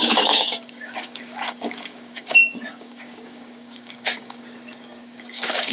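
A spoon scooping potting soil out of a glass jar into a plastic zip-top bag: rustling of the bag and soil near the start and again near the end, light scraping ticks between, and one sharp clink of the spoon against the glass about two seconds in, the loudest sound.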